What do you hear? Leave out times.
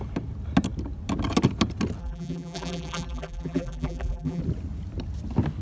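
Wind rumbling on the microphone over water slapping against a kayak.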